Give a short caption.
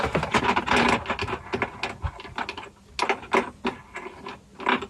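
Wing nuts being unscrewed by hand at the base of a removable metal camper kitchen pod.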